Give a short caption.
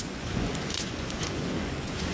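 Wood campfire crackling.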